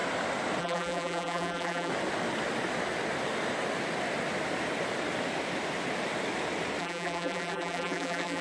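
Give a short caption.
Virgin River running high and fast over rocky rapids.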